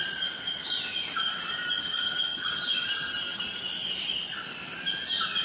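Forest ambience starting a moment in: a steady high-pitched insect drone, with a bird repeating a short descending whistle every second or two.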